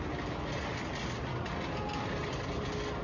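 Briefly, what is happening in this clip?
Steady low rumble of a large store's indoor ambience, with faint tones in the background.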